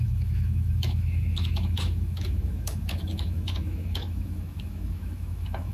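Computer keyboard keys tapped in an irregular run of light clicks as a login password is typed, thinning out in the last second or so, over a steady low hum.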